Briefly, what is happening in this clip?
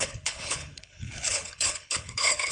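Small steel trowel scraping and tapping wet cement mortar around gate-stopper pipes in a concrete floor, packing and smoothing the fill.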